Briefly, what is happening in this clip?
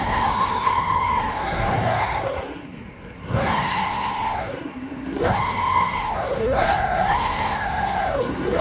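FPV racing quadcopter's brushless motors (RCINPOWER GTS 2205 2350KV on five-blade 5045 props) whining as heard from the onboard camera, the pitch rising and falling with throttle.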